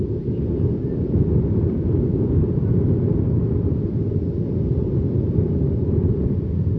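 Heavy wind buffeting the microphone: a steady, loud low rumble.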